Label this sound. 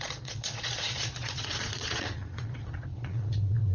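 candy wrapper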